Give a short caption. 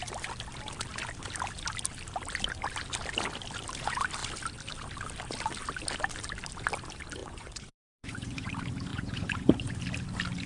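Many large fish thrashing in shallow muddy water, a dense steady patter of small splashes and slaps.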